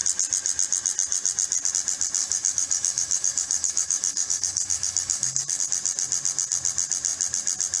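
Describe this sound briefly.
Timken oil friction tester running: its steel test ring turning against the weight-loaded test block under oil, giving a steady high hiss that pulses rapidly and evenly, with a faint low hum beneath.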